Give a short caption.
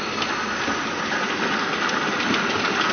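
Model steam train running on a layout: a steady steam hiss and locomotive sound, with the wheels clattering over the track.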